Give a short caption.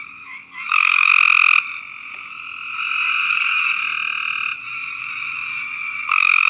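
Gray treefrogs trilling.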